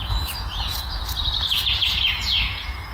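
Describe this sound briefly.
Small birds singing and chirping in the background.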